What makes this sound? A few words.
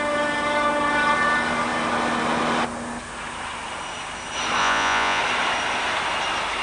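train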